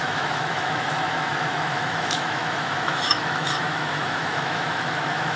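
Steady mechanical hum with a faint steady tone, like a motor or fan running, and a few faint light ticks about halfway through.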